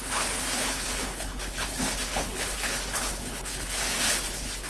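Plastic bag and bubble wrap rustling and crinkling in irregular bursts, with the scrape of cardboard, as the packaging is pulled out of a cardboard box.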